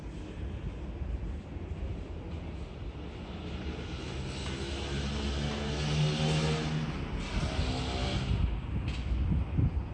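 A motor vehicle driving past, its engine and tyre noise swelling to a peak about six seconds in, the engine note falling as it goes by. Under it runs a steady low rumble.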